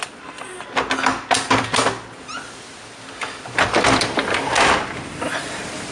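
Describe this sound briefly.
Window frame being handled: two clusters of sharp knocks and rattles.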